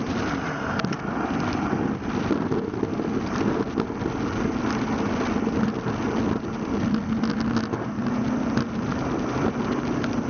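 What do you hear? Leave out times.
Steady wind rush and road rumble from a moving road bicycle, heard through a handlebar-mounted camera-light's microphone.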